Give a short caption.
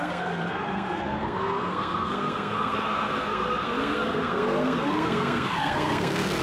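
Two drift cars, a Toyota Supra and a Volvo 240, drifting in tandem: engines revving up and down hard with tyres squealing through the slides. The sound jumps abruptly in level at cuts in the footage.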